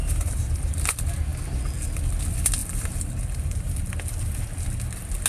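Plastic wrapping crinkling as it is handled, with a few sharp crackles, over a steady low rumble.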